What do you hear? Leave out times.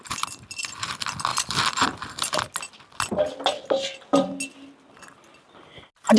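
Heavy metal neck chains, bracelets and rings jangling and clinking in quick, irregular rattles as the wearer walks briskly.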